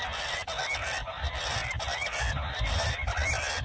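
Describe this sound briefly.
Recorded jungle bush quail calls played through a loudspeaker as a trapping lure.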